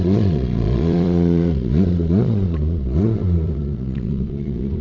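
A car engine being revved in repeated blips, its pitch rising and falling several times.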